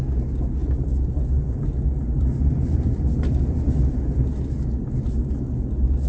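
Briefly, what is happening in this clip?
Car driving, a steady low rumble of engine and tyres on the road.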